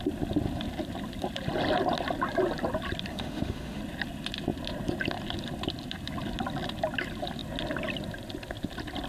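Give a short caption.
Underwater water noise recorded by a camera submerged on a reef.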